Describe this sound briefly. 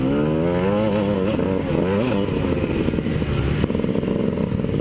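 Enduro dirt bike engines running on a rough trail, the nearest one loudest, with their pitch rising and falling repeatedly as the riders blip the throttle on and off at walking pace in a queue.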